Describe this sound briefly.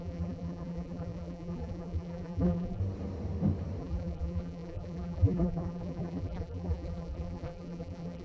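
ČD class 640 RegioPanter electric multiple unit running, heard from its cab: a steady low hum and rumble of the moving train.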